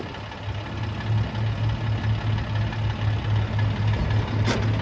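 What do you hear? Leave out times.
Diesel engines of a grape harvester and the tractor running beside it as they harvest a vine row.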